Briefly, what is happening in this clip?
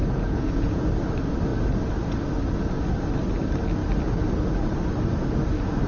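Steady road and wind noise from a camera mounted on a moving vehicle: tyres rolling over asphalt with a constant low rumble and faint steady hum.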